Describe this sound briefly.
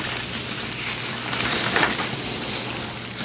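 Polystyrene packing peanuts rustling and a plastic shipping bag crinkling as a hand digs a water-filled coral bag out of a foam shipping box.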